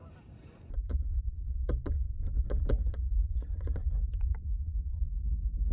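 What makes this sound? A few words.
underwater camera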